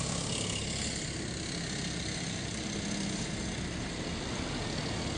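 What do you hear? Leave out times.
Heavy military vehicles driving past one after another, their engines running loud and steady.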